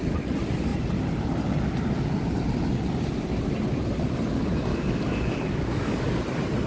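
Steady low rumble of wind on the microphone mixed with ocean surf.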